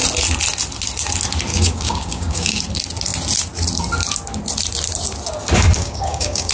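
Crinkling and crackling of a wad of printed paper being squeezed and crumpled in the hand close to the microphone, with a dull thump about five and a half seconds in.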